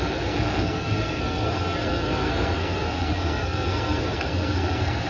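Jet airliner heard from inside the passenger cabin: a steady deep rumble of engine and airflow noise, with a few faint steady whining tones above it.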